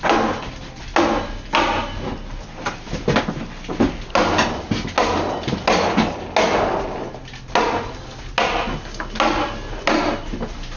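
A hammer tacker driving staples through polyethylene vapour barrier into wooden studs: about a dozen sharp strikes, roughly one a second.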